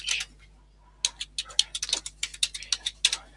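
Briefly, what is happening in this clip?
Computer keyboard being typed on: quick, irregular runs of key clicks as a Wi-Fi password is entered.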